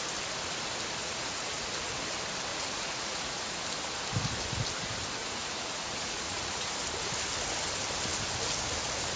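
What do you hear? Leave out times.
Heavy summer monsoon rain pouring steadily onto leaves and foliage.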